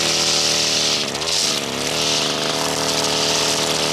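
Gas-powered string trimmer running at high throttle, its line whipping through grass with a steady hiss over the engine note. About a second in, the engine speed dips briefly and then picks back up.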